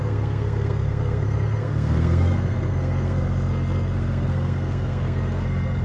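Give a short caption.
John Deere tractor's diesel engine running steadily under load while pulling two disc harrows through tilled soil.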